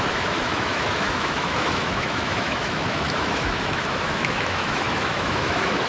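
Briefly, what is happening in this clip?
Shallow river rapids rushing steadily over and between rocks.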